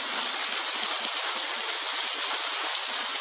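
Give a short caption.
Steady heavy rain, an even hiss that holds at one level without any audible thunder.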